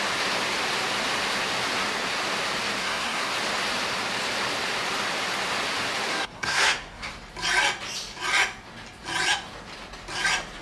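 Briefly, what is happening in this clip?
Sandpaper rubbing on a steel knife blade, a steady scratchy sound.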